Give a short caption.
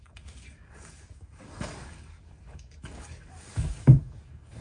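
Footsteps and movement through scattered debris: shuffling, rustling and irregular clatters and knocks.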